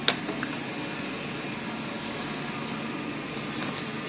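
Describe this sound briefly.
Steady mechanical hum of machinery running in a PET bottle recycling plant.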